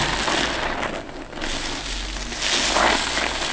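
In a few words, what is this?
sponge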